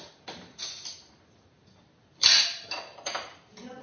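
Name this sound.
wrench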